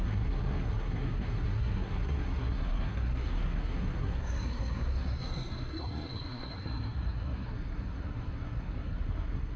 cologne, tunnel, trankgasse - koeln, tunnel, trankgasse
verkehr im tunnel, mittags
soundmap nrw: